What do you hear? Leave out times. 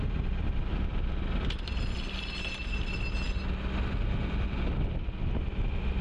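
John Deere 4640's 7.6 L six-cylinder diesel engine running steadily.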